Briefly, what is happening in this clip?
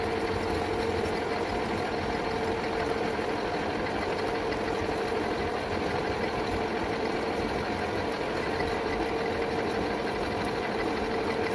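Metal lathe running steadily, its spindle turning a workpiece between centers with a lathe dog, a steady machine noise with a constant whine.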